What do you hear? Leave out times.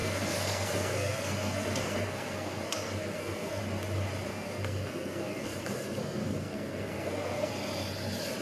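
Pork ribs sizzling as they stir-fry in a wok over a portable gas-canister stove, under the burner's steady running noise, with a few short scrapes of the spatula against the pan.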